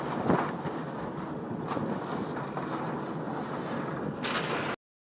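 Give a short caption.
Wind buffeting a phone's microphone high on a fishing boat's mast, over the steady noise of the boat under way.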